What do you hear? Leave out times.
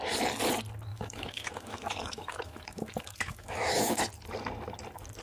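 Close-miked eating sounds of jjajang ramyeon noodles: wet chewing and mouth clicks.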